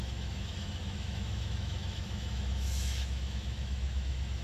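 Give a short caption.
Diesel locomotives of an approaching freight train rumbling steadily, a deep low sound, with a few brief faint ticks.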